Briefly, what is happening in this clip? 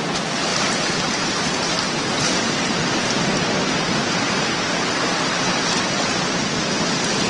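Steady rush of flowing river water, with a few faint ticks.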